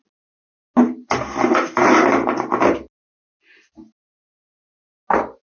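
Clear plastic tub scraping and rustling as it is shifted about on a wooden tabletop for a couple of seconds. Then three short knocks as a rusty steel axe head is set down into the plastic tub.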